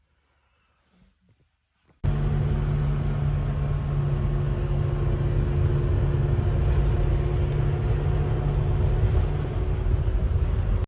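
Loud, steady drone of a minibus's engine and road noise, heard from inside the cabin. It starts suddenly about one and a half seconds in and cuts off suddenly near the end.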